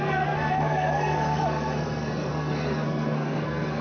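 Open ground ambience from a cricket match: a steady low hum with voices calling out and shouting over it during the first two seconds, then settling.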